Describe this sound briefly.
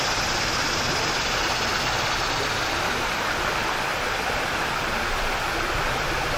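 Small waterfall on a river offshoot stream: water rushing and splashing over a low rocky ledge in a steady wash of noise.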